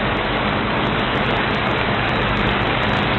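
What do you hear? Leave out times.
Steady hum of a 450-size radio-controlled model aircraft's motor and rotors, heard from its onboard camera under loud wind rush.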